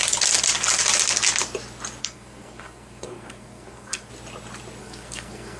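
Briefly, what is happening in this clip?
Plastic licorice bag crinkling as it is handled, in two bouts.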